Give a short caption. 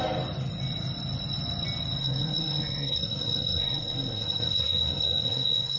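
Union Pacific freight train's diesel locomotives running past close by as they come out of a tunnel, with a steady low engine hum and a steady high wheel squeal.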